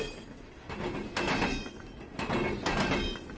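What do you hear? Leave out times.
Double-stack intermodal freight train rolling past.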